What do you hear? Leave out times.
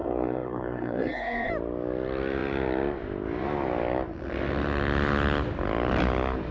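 Snowbike engine revving up and down over and over as the bike rides through snow.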